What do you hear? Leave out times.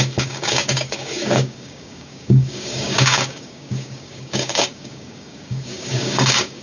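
A knife blade slicing down through a slab of kinetic sand, one cut at a time.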